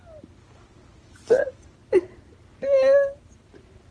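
A cat meowing: three or four short meows, each about half a second long, rising and then falling in pitch.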